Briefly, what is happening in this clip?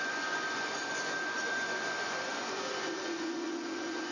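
Double-head CNC router's two 3.5 kW air-cooled spindles cutting a board, a steady high whine over a continuous hiss of the cut.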